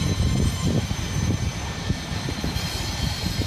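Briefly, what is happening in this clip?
Double-stack intermodal train rolling past: a steady rumble of the well cars with scattered clicks of wheels over rail joints, and thin, steady high-pitched wheel squeal running above it.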